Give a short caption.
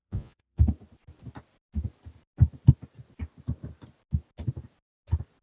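Typing on a computer keyboard: faint, irregular keystrokes as a line of text is typed.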